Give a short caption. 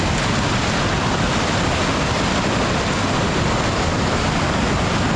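Ocean surf washing up the beach and breaking, heard as a loud steady rush, mixed with wind buffeting the microphone.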